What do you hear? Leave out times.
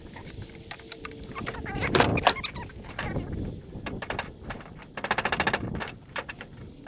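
Metal tools and parts of a wedge-style air brake can clinking and knocking on a steel tool cart top as the can is worked apart by hand.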